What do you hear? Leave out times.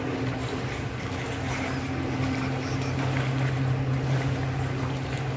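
Two swimmers splashing through the water of an indoor pool, over a steady low hum.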